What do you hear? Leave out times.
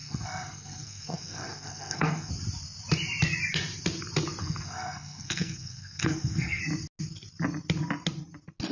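Stone pestle grinding and crushing dry spices (coriander seeds, candlenuts, salt) against a stone mortar.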